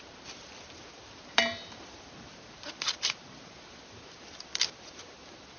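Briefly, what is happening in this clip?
Moringa leaves being plucked from their stems by hand into a plastic colander: faint, scattered snaps and light rustles.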